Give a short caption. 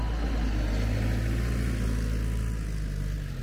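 Compact wheel loader's diesel engine running as it clears snow with a front plough blade.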